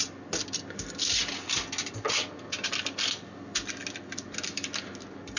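Aluminium foil crinkling and crackling as a sheet is handled and smoothed flat by hand, in quick irregular crackles.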